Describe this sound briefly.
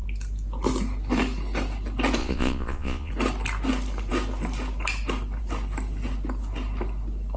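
Crunchy breakfast cereal being chewed close to the microphone, many small crunches and clicks, over a steady low hum.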